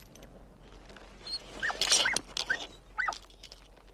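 Dog whimpering: about four short, high, rising-and-falling whines in quick succession, with a brief rustle among them.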